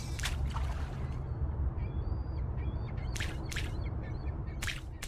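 Crows cawing several times, mostly in the second half, over a steady low rumble, with a few faint small-bird chirps in between.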